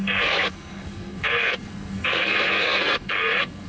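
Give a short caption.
Loud bursts of radio static that cut in and out abruptly several times, over a steady low hum.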